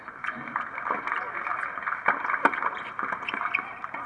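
Tennis rackets striking the ball during a doubles rally on a hard court: several sharp pocks, a second or less apart. Indistinct voices murmur underneath.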